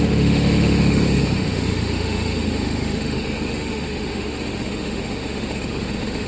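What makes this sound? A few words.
backhoe engine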